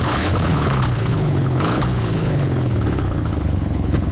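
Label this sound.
motorcycle engine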